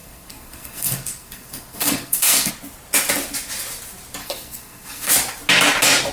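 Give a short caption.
A cardboard card box and a metal card tin handled on a glass counter: irregular clicks, knocks and taps.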